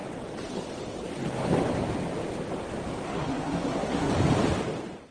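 Sea surf washing onto the beach in rising and falling surges, with wind rumbling on the microphone. It fades out to silence about four and a half seconds in.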